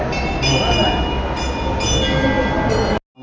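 Temple bells rung several times in a row, their high ringing tones overlapping, over a low rumble and faint people's voices. The sound cuts out suddenly near the end.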